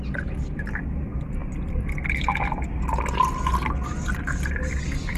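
Water trickling and splashing as it is poured from a jug into plastic bird drinker tubes. Its tone shifts as the tubes fill, most of it between about two and five seconds in, over a steady low hum.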